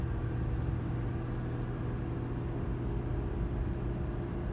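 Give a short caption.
Dennis Dart SLF bus's Euro 2 diesel engine and Allison AT545 automatic gearbox heard from inside the saloon, running hard on the move.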